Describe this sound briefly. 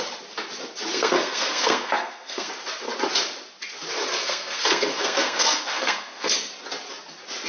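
Hands rummaging through packing inside a large cardboard box: irregular rustling, scraping and crackling of cardboard and packing material, with a few sharper knocks.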